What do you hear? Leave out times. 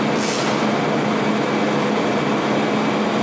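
Steady hum of room air conditioning, with a few brief, sharp crackles of adhesive tape being drawn off its roll.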